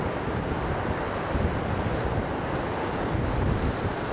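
Gulf of Mexico surf breaking and washing up a sandy beach in a steady wash, with wind buffeting the microphone in low rumbles.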